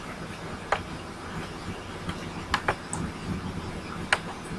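About six sharp computer mouse clicks, irregularly spaced, over faint room tone.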